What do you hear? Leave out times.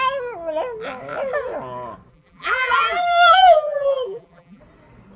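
Small pug-faced dog howling and whining in a series of drawn-out, wavering calls that rise and fall in pitch, like a dog trying to 'talk'.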